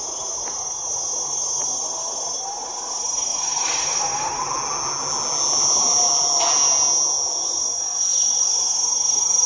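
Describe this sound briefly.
Steady high-pitched drone of insects, unbroken throughout.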